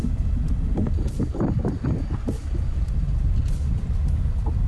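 Wind buffeting the microphone on a kayak at sea: a loud, steady low rumble, with scattered faint clicks.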